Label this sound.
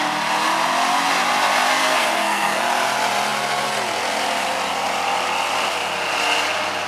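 race car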